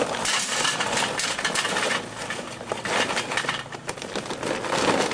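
Heat Beads charcoal briquettes poured from the bag into a metal charcoal basket in a Weber kettle barbecue, clattering and rattling as they tumble onto the steel and each other. The rattle eases briefly around the middle, then picks up again as the pour continues.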